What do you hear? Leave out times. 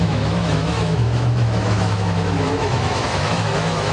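UMP Modified dirt-track race cars running at speed in a pack, their V8 engines loud and continuous, pitch rising and falling as they accelerate and back off.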